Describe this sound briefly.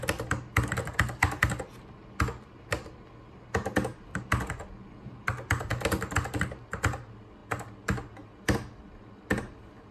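Typing on a full-size mechanical Apple keyboard.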